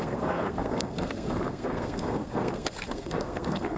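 Hurried footsteps on dry, stony dirt, a few steps a second, over wind rumbling on the microphone.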